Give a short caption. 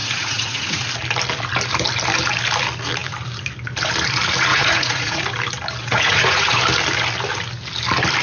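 A tap running into a stainless steel sink.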